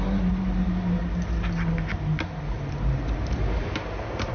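Pliers gripping and working the twisted wire neck of a plastic-coated wire coat hanger, making scattered small clicks and taps a few times a second, over a steady low background rumble. A faint low hum slowly drops in pitch during the first three seconds.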